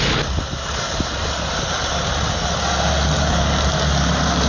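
Small engine of an Arctic Cat Kitty Cat children's mini snowmobile running steadily as it rides a lap over snow. It drops in level about half a second in, then holds a steady low hum.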